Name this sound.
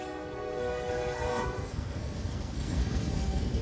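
freight train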